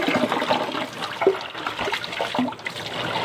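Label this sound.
running water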